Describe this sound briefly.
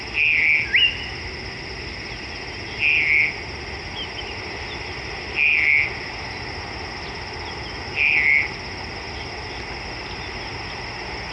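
Wildlife chorus: a steady high drone of calling animals.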